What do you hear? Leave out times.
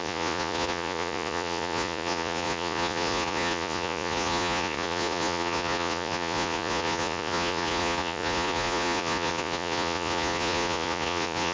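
Steady trickle of water from an aquarium filter running, with a faint steady hum under it.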